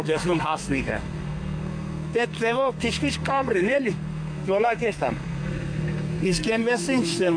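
A man talking in Armenian, over a steady low mechanical hum that runs under the whole stretch.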